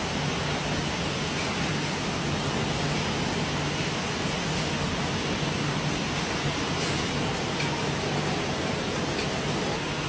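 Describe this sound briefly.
Steady machinery noise with a low hum in a matchbox-making workshop.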